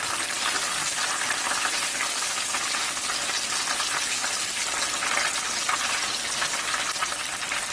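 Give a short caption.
Battered skate-wing (kasube) karaage deep-frying in hot oil in a frying pan, a steady sizzle as the pieces are turned with chopsticks.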